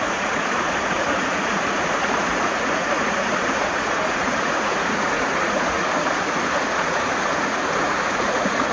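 A small mountain stream cascading over rock slabs and between boulders, making a steady rush of water.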